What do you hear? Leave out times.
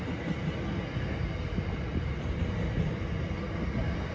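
Container wagons of a long intermodal freight train rolling steadily past: a continuous rumble of steel wheels on the rails.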